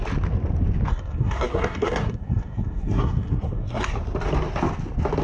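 Wind rumbling on the microphone while a kayak is paddled, the paddle blade splashing through the water in repeated strokes about once a second.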